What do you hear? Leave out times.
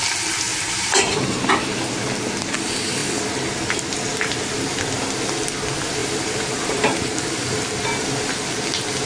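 Sliced onions sizzling in hot oil in a metal karahi, with a metal spatula scraping and clacking against the pan as they are stirred.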